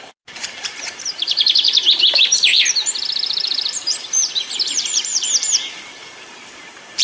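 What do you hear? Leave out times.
Three-toed woodpeckers drumming.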